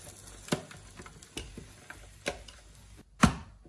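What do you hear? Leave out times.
Electric sandwich toaster being closed and handled.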